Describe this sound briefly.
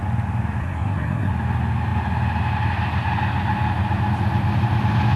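GE ES44C4 diesel locomotives at the head of a double-stack container train approaching, their low engine drone growing steadily louder.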